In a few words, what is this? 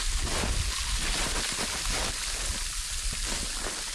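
footsteps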